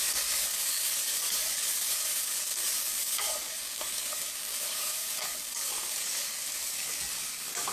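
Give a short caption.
Sweet potato stems, onion and green onion sizzling as they are stir-fried in a pan, stirred and tossed with wooden utensils. A steady frying hiss with scattered sharp clicks of wood against the pan.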